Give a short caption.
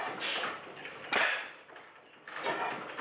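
Circa-1896 6 HP Springfield overhead-cam gas engine running: a constant clatter of clicking valve gear and linkage.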